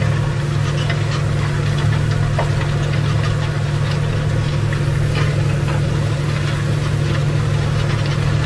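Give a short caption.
Tractor engine running steadily while pulling a plough through the soil, heard from inside the cab as a constant drone.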